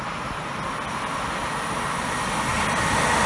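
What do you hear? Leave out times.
Container freight train passing on electrified main line.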